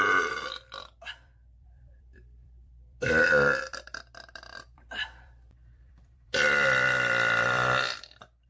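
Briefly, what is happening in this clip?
A woman's loud burps, one after another: about seven in all, several drawn out.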